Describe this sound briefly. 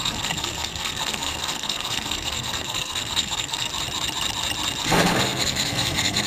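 Homemade Stirling engine, built from salvaged parts and heated by a spirit lamp, running steadily: a fast, continuous mechanical clatter from its crank linkages and spinning flywheel.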